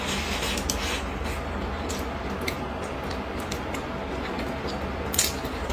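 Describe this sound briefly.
Close-miked eating: chewing of braised pork and vegetables with wet mouth sounds, and scattered sharp clicks of wooden chopsticks against the bowl. A steady low hum and hiss lie underneath.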